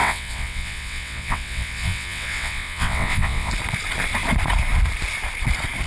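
Water rushing and splashing past the hull of a small handmade proa sailing through choppy water. Irregular low thumps of waves slapping the hull run through it, loudest in a cluster a little past the middle, with a few sharp knocks.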